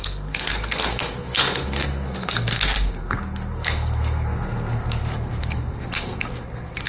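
A small sachet being torn open and handled with the fingers: faint crinkling and tearing of the packet, with a scatter of small sharp clicks and crackles.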